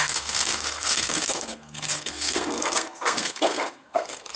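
Plastic zip-lock bag crinkling and rustling as it is handled and a phone part is taken out of it, most continuous in the first two seconds, then in shorter bursts that die away near the end.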